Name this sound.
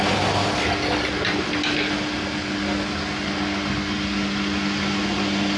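washing machine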